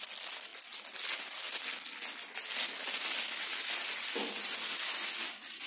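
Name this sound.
plastic bag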